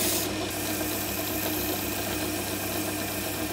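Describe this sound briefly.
Small lathe running with a steady motor hum while abrasive is held against the spinning steel part.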